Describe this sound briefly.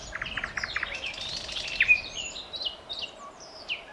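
Thrush nightingale singing: phrases of rapid repeated notes and rattling trills, one after another with short pauses between them.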